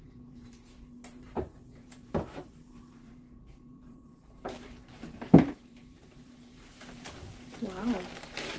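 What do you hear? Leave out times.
Handling noises in a plastic reptile-rack tub: scattered clicks and knocks from a metal snake hook and the tub drawer.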